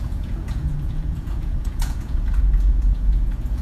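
A steady low rumble that swells in the second half, with a few sharp clicks at the computer as the C++ program is compiled and run.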